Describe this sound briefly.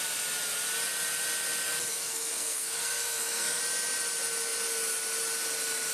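A bench grinder's wire wheel runs and brushes rust off a metal roller shaft, its pitch sagging briefly under load.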